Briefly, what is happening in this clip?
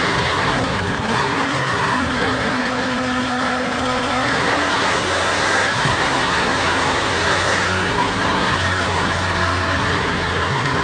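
A Suzuki Hayabusa inline-four motorcycle engine powers a race car under way on track, with a steady low drone underneath.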